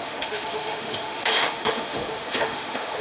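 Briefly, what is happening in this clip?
Scattered light metallic clicks and taps from a lathe tool post, its cutting tool and a hex key being handled.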